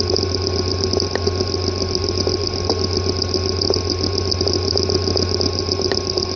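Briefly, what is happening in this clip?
Hard disk drive with a physically damaged disk assembly running.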